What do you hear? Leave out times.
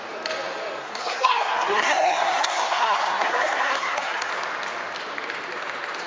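Kendo fighters' kiai, long drawn-out shouted cries rising and falling almost without a break, echoing in a sports hall.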